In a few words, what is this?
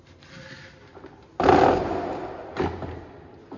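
blender jar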